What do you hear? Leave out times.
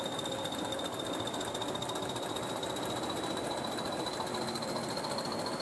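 British Rail Class 20 diesel locomotive pulling away at close range: its English Electric eight-cylinder diesel engine drums under power while the turbocharger's high whistle rises steadily in pitch. Coaches roll past after it.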